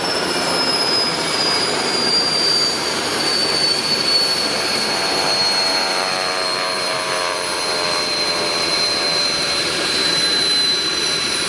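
Alouette III helicopter's turboshaft engine spooling down at shutdown: a high turbine whine that slowly falls in pitch over the steady rushing of the still-turning rotors.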